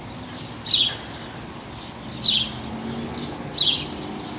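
A bird calling: a short, high chirp that drops in pitch, repeated three times about every second and a half.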